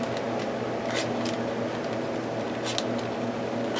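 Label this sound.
marker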